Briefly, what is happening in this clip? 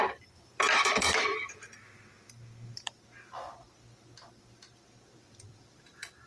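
Irregular sharp clicks and taps of a screwdriver and a small plastic toy diesel locomotive being handled and fitted back together.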